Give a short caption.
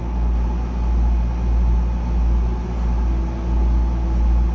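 Air conditioner running steadily.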